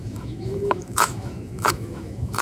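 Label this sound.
kitchen utensil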